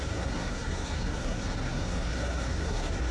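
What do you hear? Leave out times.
Air bike (fan exercise bike) pedalled at a slow, steady pace: the fan gives a steady whooshing rumble, with a few faint ticks now and then.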